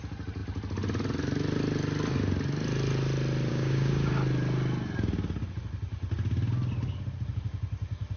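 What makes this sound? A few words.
motorcycle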